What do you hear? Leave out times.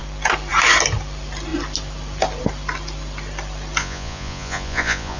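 Irregular light clicks and taps from a Dell Latitude D620 laptop's plastic and metal parts as its keyboard ribbon cable is handled and fitted.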